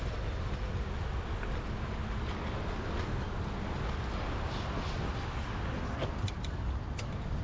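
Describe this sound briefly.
Steady wind and traffic noise from a bicycle ride in city streets.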